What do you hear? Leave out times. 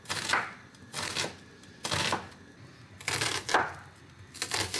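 Large kitchen knife cutting peeled potatoes on a wooden chopping board.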